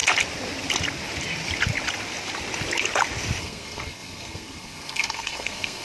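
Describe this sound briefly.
Long-handled narrow spade digging into wet, muddy soil.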